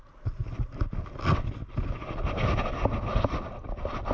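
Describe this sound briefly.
Water sloshing and splashing around an angler's legs as he wades across shallow tidal flats, with wind buffeting the microphone. The noise is irregular.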